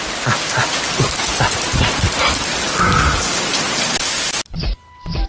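Steady rain falling, with a few louder taps standing out, until it cuts off suddenly near the end.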